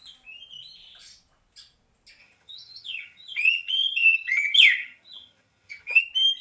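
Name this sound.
magpie-robin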